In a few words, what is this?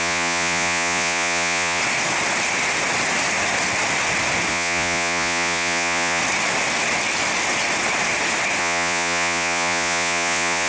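rain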